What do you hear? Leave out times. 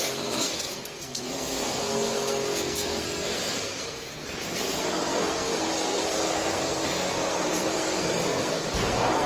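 Men's voices talking over a steady mechanical background noise.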